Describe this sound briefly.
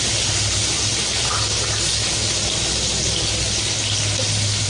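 A batter-dipped slice of bread shallow-frying in hot oil in a non-stick pan, making a steady high sizzle.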